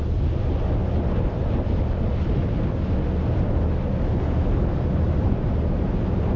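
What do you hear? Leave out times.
A tour boat's engine running with a steady low drone, with wind buffeting the microphone.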